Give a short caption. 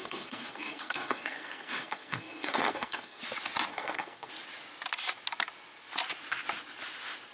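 Sharp metallic clinks, knocks and scrapes as a ball-joint bench vise clamping a lock cylinder is handled and repositioned.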